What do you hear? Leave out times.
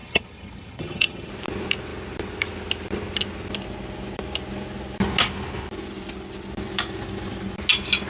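Small plastic doll accessories (shoes, hangers, stands) being handled and set down by hand, giving scattered light clicks and taps over a faint steady hum.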